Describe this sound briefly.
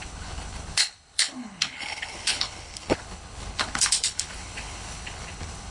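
Socket ratchet wrench clicking in quick runs of pawl clicks as the bearing cap bolts on the Continental Z129 engine's crankshaft are tightened.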